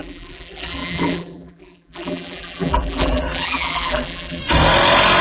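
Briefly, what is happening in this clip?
Cordless driver spinning up with a rising whir.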